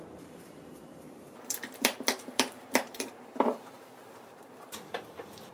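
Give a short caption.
Kitchen cooking sounds: scattered clinks and knocks of utensils and dishes, and a rustling scrape of coarse salt being spread by hand in a frying pan, with one sharp knock just after it.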